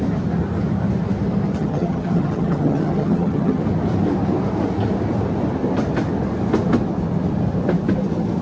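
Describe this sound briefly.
A 12-inch-gauge miniature railway train running, heard from an open carriage: a steady low rumble of the train rolling along the track, with scattered clicks from the wheels on the rails.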